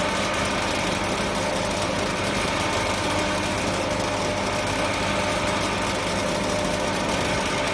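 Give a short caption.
Small stainless steel screw oil press running.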